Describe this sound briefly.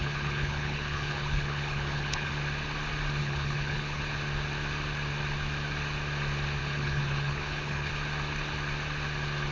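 A small boat motor running steadily with an even hum at one unchanging pitch.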